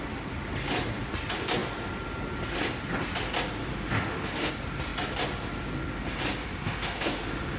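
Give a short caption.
Tape-factory machinery running.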